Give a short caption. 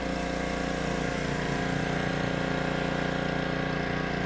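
A gas pressure washer's small 212cc engine running steadily under load, with the hiss of high-pressure water from a spinning dual-jet surface cleaner scrubbing concrete.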